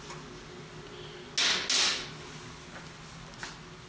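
Two sharp knocks in quick succession, about a third of a second apart, over a steady low hum.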